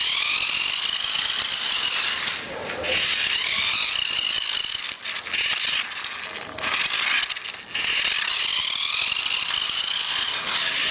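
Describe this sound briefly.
Small electric motor of a homemade radio-controlled toy car, taken from a toy Bigfoot truck, whining loudly as it is driven; the pitch rises and falls again and again as the car speeds up and slows down.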